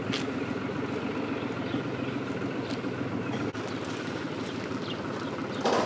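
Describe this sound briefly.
A child's bicycle rolling over rough pavement, a steady low rumble of tyres on the ground.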